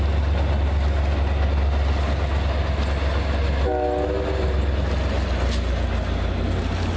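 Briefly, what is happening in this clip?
Passenger train with double-deck cars running past, a steady low rumble.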